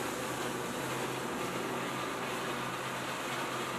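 Cold pyro spark fountain spraying sparks with a steady, even hiss.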